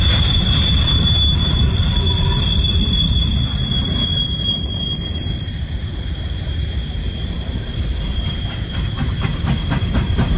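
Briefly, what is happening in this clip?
Freight train of covered hopper cars rolling past on curved track: a steady low rumble of steel wheels on rail, with wheel squeal from the curve.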